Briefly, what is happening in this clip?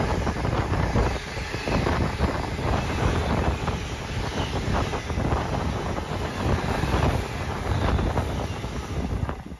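Container freight train passing close by at speed.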